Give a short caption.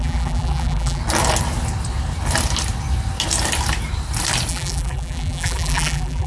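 Liquid wrung from a cloth sock of soaked coconut coir dripping and trickling into a small plastic tub, in faint irregular splashes. This is the coir's runoff being collected for a salt test.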